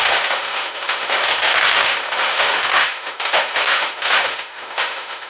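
Latex modelling balloons squeaking and rubbing against each other in a busy run of irregular crackly squeaks as two bubbles are twisted together.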